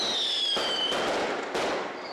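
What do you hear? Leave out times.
Fireworks display going off continuously: a quick succession of whistling fireworks, each a short whistle falling in pitch, over steady crackling and bangs.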